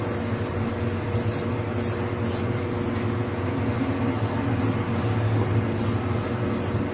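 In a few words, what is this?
razor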